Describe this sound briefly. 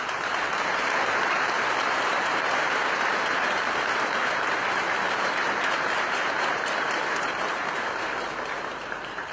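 Applause.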